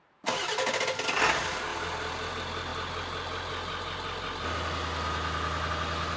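A Ford F-350 Super Duty's turbodiesel V8 starting up, a brief rev flare as it catches, then settling into a steady idle.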